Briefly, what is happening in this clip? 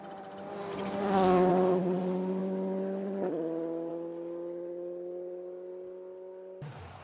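Rally cars passing at speed one after another on a tarmac stage, engines revving hard and rising through quick upshifts.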